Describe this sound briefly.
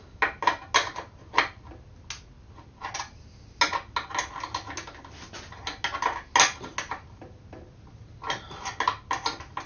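A metal wrench clinking and clicking against the speedometer mounting bolts of a motorcycle as they are worked loose: sharp, irregular metallic clicks in short clusters with pauses between.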